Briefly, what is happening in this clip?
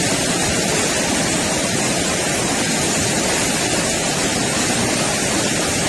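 Steady rushing of a river running high in flood: an even hiss with no breaks or distinct events.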